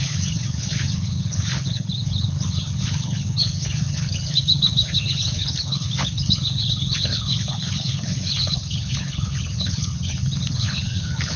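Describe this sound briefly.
Rural field ambience.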